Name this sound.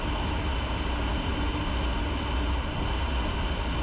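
motorcycle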